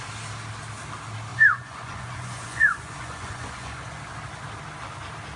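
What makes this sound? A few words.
dog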